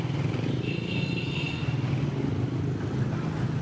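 Motor vehicle engine running steadily, a low drone with no change in pitch.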